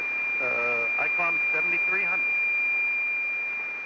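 Another station tuning up on a frequency already in use: its carrier comes through the 40-metre SSB receiver as a steady high whistle over band noise. A received voice is faintly heard under the whistle for the first two seconds or so.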